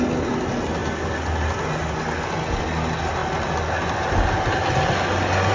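Electric model train running along its layout track, a steady low hum of motor and wheels on rail that grows slightly louder as the coaches pass close by.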